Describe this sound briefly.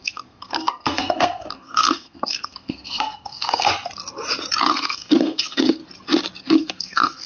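A person biting off and chewing mouthfuls of hard clear ice.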